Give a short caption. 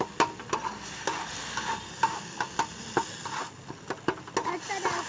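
Potato tikki and chaat toppings sizzling on a flat metal griddle (tawa), while a metal spatula chops and scrapes the mash against the griddle.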